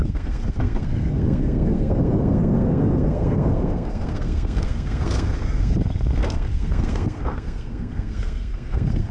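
Mountain bike descending a dry dirt trail: a steady rumble of wind on the microphone and knobby tyres on dirt, with a few sharp rattles and clatters from the bike over bumps in the middle stretch.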